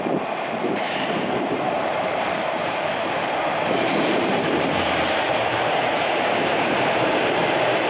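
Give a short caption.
Toronto Rocket subway train arriving at an underground platform.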